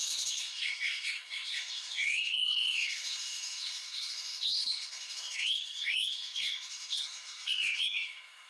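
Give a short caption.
Oriental magpie-robin (kacer) singing loudly in the agitated 'ngobra' style: a fast, varied run of high whistles, sweeping notes and trills.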